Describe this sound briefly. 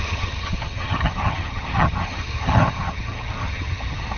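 Small waves washing onto a sandy beach, with wind rumbling on the microphone.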